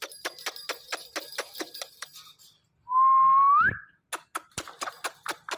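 Indian ringneck parakeet clicking its beak against the wire of its cage, about five sharp clicks a second, with one loud, clear whistle about three seconds in that holds its pitch for most of a second and then rises.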